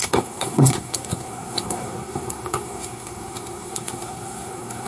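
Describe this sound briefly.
Irregular small clicks and light plastic clatter from a screwdriver working screws into an RC servo's plastic mounts and from the servo being handled.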